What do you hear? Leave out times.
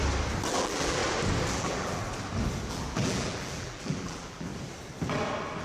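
Squash ball thudding against the court walls and floor during a rally.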